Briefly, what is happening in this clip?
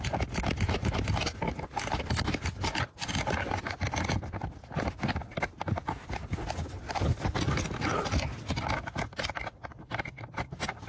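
Hand work on a BMW E60's clutch pedal assembly: a dense run of irregular clicks, knocks and rattles of tools and parts, with a couple of brief pauses.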